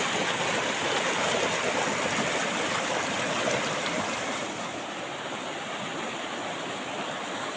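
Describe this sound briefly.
Fast, shallow mountain river rushing over rocks.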